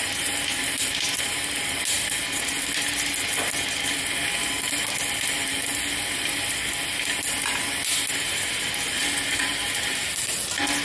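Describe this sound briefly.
A piece of dried fish frying in a little hot oil in an aluminium pan: a steady sizzle with frequent sharp crackles and pops of spitting oil.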